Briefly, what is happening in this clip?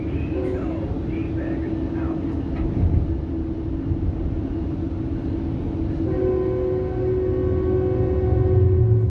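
Steady rumble and hum of a Metrolink passenger train running, heard from inside the coach.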